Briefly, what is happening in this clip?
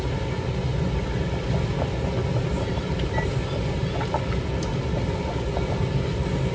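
Spaghetti in a stainless steel pot of water at a rolling boil: a steady bubbling rumble, with a few faint ticks.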